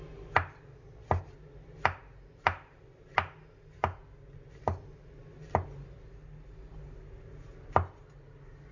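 Chef's knife slicing a mushroom on a wooden cutting board: sharp knocks of the blade meeting the board, eight at an even pace of about one every three-quarters of a second, then a pause and one more near the end.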